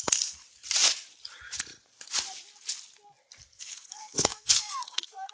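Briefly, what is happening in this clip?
Irregular rustling and crunching from a climber moving on a steep, leaf-covered slope.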